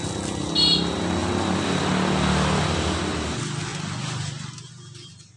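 A motor vehicle's engine passing close by, getting louder over the first second or so and then fading away over the last couple of seconds.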